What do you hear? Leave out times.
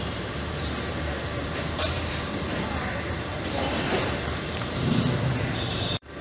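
Street ambience outdoors: a steady hum of road traffic.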